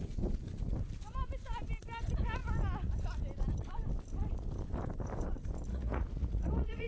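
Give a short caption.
Horse hooves striking a dirt and grass trail in a fast, continuous run of thuds, mixed with the knocking and rubbing of a camera jolted by the moving horse.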